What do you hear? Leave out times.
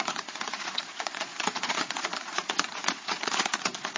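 Rain pattering steadily, a dense irregular ticking of drops.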